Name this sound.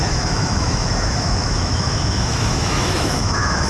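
background noise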